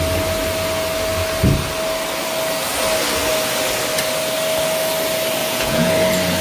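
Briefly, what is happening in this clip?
Upright vacuum cleaner running on carpet, a steady motor whine over its airflow hiss, with a few short knocks.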